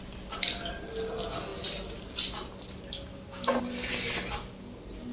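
Close-up wet eating sounds: fingers squishing and mixing rice with chicken curry on a steel plate, and chewing and biting into chicken, as short irregular bursts.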